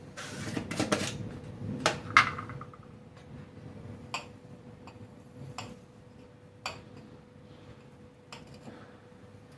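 Granulated sugar poured from a drinking glass onto white mulberries in a stainless steel pot: a hiss of pouring sugar for about a second near the start, then a few sharp clinks, the loudest about two and a half seconds in, and scattered light taps after. A faint steady hum lies underneath.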